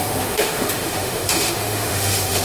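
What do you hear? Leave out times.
Steel slotted skimmer clinking and scraping against an iron kadhai as fried gulab jamuns are scooped out of the oil: a few sharp clinks.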